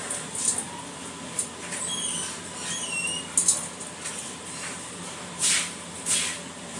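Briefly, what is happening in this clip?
A spatula squeaking and scraping against a stainless-steel mixing bowl as thick cookie dough is stirred.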